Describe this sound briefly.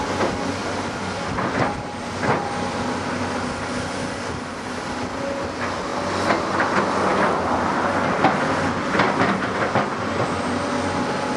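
Tracked excavator at work: its diesel engine runs steadily under load, with frequent metallic clanks and knocks from the bucket and tracks.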